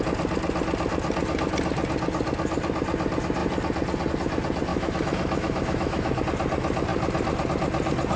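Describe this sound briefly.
Kubota KNDR90 single-cylinder diesel engine running steadily at idle with an even chugging beat.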